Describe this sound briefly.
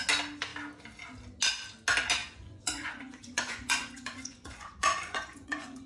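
A metal ladle clinking and scraping against a glass baking dish while stirring a liquid marinade.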